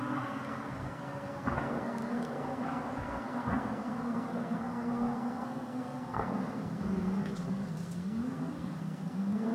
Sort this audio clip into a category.
Sound effects > Vehicles